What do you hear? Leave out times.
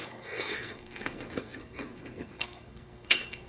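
Close-up chewing of a bite of cornbread waffle dipped in honey butter.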